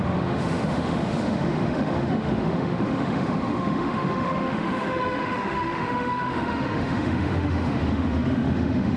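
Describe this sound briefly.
BNSF double-stack intermodal freight train behind GE ES44 diesel locomotives, approaching and rolling past.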